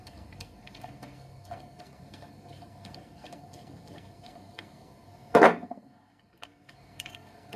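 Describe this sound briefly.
Irregular small metallic clicks and taps of hand tools and loose metal parts being handled while an electric pump motor is taken apart.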